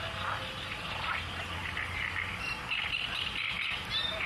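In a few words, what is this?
animal calls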